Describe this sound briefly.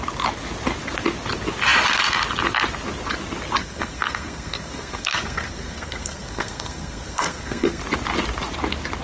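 A person chewing and crunching crunchy food close to the microphone.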